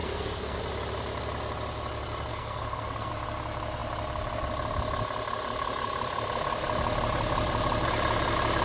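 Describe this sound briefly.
Scania G450 truck's 13-litre six-cylinder diesel engine idling steadily with a low, even hum.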